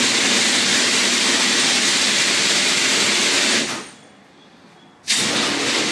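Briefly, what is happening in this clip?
Triton oscillating spindle and belt sander running with nothing being sanded: a steady motor hum with a strong hiss.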